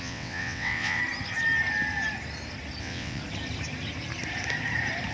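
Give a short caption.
Roosters crowing, faint and repeated: about six drawn-out calls spread through, over a light outdoor background.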